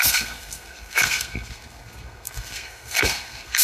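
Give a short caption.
Long-handled garden cutters snipping through plant stems.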